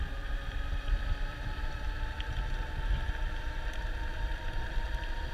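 Rad RunnerPlus electric cargo bike cruising at steady speed: its geared rear hub motor gives a steady high whine over tyre noise and wind rumbling on the handlebar-mounted microphone.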